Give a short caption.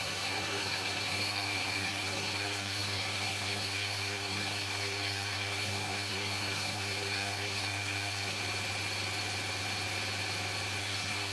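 Taiwanese-built metal lathe running steadily with its chuck spinning, during light finishing cuts on a bar: a constant low hum with a steady high whine over it.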